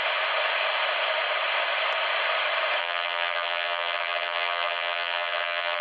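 Steady hiss of band noise from a CRT SS 9900 CB radio's speaker, tuned to 27.555 MHz upper sideband, with no station readable.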